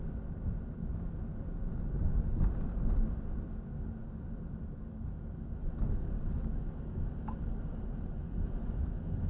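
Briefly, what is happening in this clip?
Vehicle driving at low speed, heard from inside the cab.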